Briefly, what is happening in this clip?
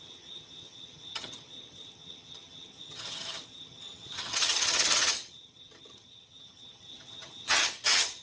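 A cordless power driver run in four short bursts on the brake caliper's mounting bolts of an ATV front disc brake.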